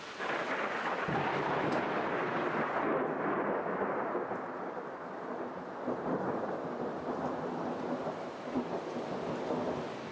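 Thunder: a loud rumble breaks in suddenly less than half a second in and rolls on, slowly easing, following a nearby lightning strike. Steady rain runs under it.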